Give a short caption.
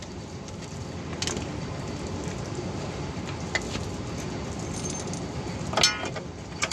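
Metal drum-brake hardware (shoe hold-down clips, springs and shoes) being unhooked and handled, giving scattered sharp metallic clinks and clatter.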